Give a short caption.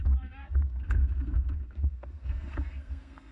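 Pit-area noise: a steady low rumble of wind on the microphone, scattered knocks and clatter of handling close by, and people talking in the background.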